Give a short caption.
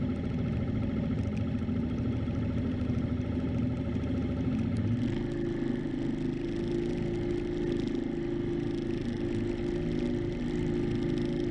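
Mercury 150 outboard motor driving a bass boat at speed, with rushing water and wind underneath.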